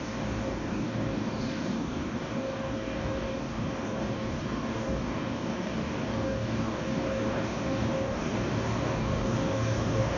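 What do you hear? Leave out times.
JR East 485-series electric train pulling out and gathering speed, getting steadily louder as its motors and wheels run past.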